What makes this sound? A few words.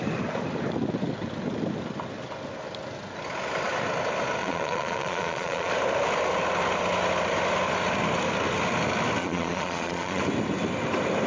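plow truck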